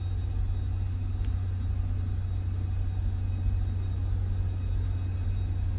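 Steady low rumble of background machinery, even throughout, with no tool strokes standing out.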